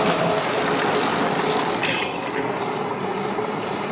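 Steady outdoor rushing background noise with a faint steady hum through it, and a sharp click about two seconds in.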